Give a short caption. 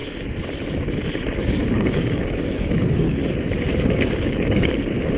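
Wind buffeting the microphone.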